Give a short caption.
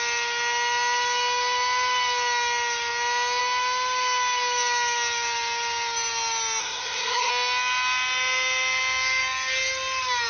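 Dremel rotary tool running at high speed with a steady whine as it cuts into a metal rod.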